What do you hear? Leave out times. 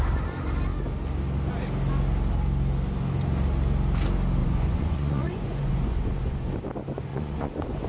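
Boat engine running with a steady low hum while the boat moves across open water.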